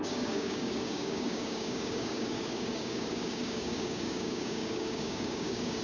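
Steady hiss of rushing air in a paint spray booth during a spray job, from the air-fed spray gun and the booth's airflow.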